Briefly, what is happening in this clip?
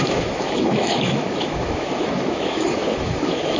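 Fast-flowing river water rushing over its stony bed, a steady noisy wash.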